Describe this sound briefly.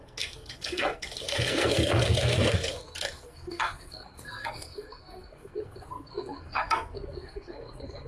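Domestic sewing machine stitching piping onto the edge of a blouse panel, running in several short runs with brief pauses and clicks in between.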